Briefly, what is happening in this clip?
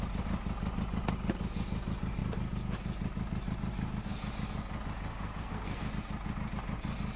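Benelli TRK 502X's parallel-twin engine running steadily, heard faintly, with a few light clicks.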